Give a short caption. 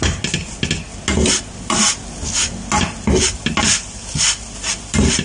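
Spatula scraping and tapping against a nonstick frying pan while a pancake is lifted and turned: a run of short, irregular scrapes and knocks.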